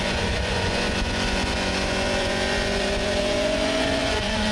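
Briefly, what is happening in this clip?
Ferrari 308 GTB's transversely mounted, carburetted V8 through a free-flowing exhaust, accelerating hard with the revs climbing.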